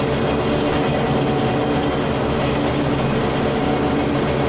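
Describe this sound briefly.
Bandsaw fitted with an aluminium-cutting blade running steadily while a length of aluminium angle is fed along the table toward the blade.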